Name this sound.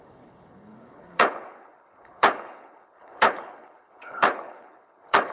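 pistol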